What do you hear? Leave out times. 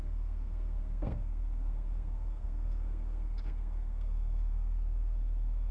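A 2018 Chevrolet Camaro SS's 6.2-litre V8 idles steadily.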